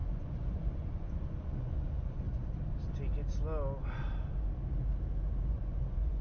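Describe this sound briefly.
Semi-truck's engine and tyres running in a steady low rumble, heard from inside the cab while cruising on a snow-covered highway.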